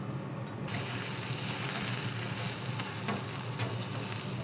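Minced shallots and garlic sizzling in olive oil on a flat-top griddle, with a few light scrapes of a metal spatula stirring them. The hiss of the sizzle comes in suddenly about a second in, over a low steady hum.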